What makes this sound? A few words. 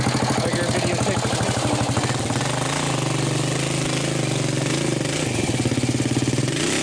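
outboard motor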